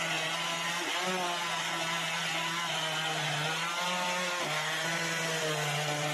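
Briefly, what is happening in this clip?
Chainsaw running at high revs and cutting through wood, its pitch sagging briefly several times as the chain bites under load.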